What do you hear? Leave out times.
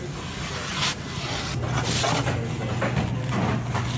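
Kitchen handling noises at a pizza oven.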